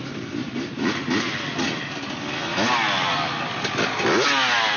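GasGas off-road motorcycle engine revved in quick blips, its pitch sweeping sharply up and down a few times, mostly in the second half.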